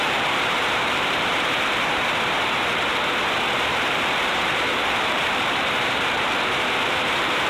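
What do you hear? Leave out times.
Onboard sound of a Multiplex Xeno FPV model plane in flight: its electric motor and propeller, with a steady rush of airflow over the microphone and a faint steady whine running through it.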